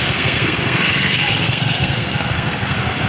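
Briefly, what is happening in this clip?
Road traffic with trucks driving past, their diesel engines running under tyre noise, and a vehicle horn sounding at times.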